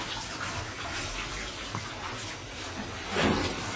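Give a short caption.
Water running steadily from a kitchen tap into a sink, with a few faint clicks and knocks over it.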